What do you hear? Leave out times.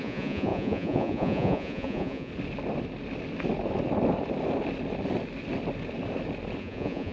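Off-road vehicle's engine running steadily at low speed over rough trail, with wind and rumble on the microphone.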